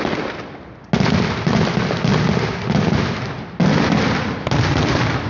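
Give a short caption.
Senatore Fireworks daytime display: aerial shells going off in an irregular string of loud bangs and booms, each trailing an echo.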